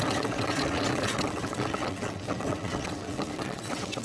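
Rustling and many quick clicks of handling noise from a handheld camera carried while walking, over a faint steady low hum.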